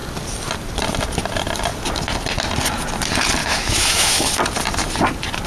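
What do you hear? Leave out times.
Clear plastic DVD keep case being handled, with many sharp clicks and ticks of the plastic. Paper rustles as the printed cover liner is worked out from under the case's clear sleeve.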